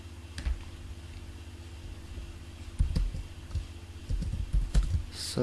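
Typing on a computer keyboard: irregular key clicks, sparse at first and coming quicker from about two and a half seconds in, with a sharper click at the very start.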